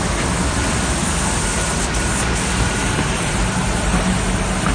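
Steady outdoor city background noise: a low rumble with a high hiss over it that drops out briefly twice, about two seconds in.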